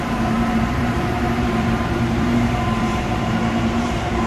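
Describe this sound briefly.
QL class diesel-electric freight locomotives passing close by, their engines running with a loud, steady drone and a slowly falling whine.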